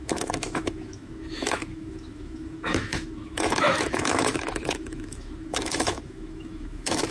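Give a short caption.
Metal mechanical pencils being handled: a series of short sharp clicks and taps.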